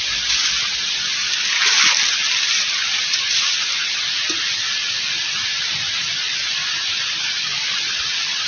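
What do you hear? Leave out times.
A steady airy hiss.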